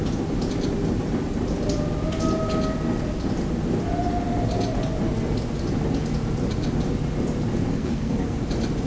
Mountain blvd. Oakland - rain and alarm clock
listening to a rain and alarm clock
*** from Js office